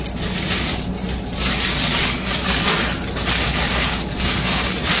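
Irregular rustling and crinkling of packaging as statue parts are taken out and unwrapped.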